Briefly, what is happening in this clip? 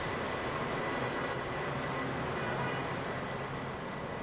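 Busy city street traffic heard from a moving vehicle: a steady din of engines and road noise, with horns honking now and then.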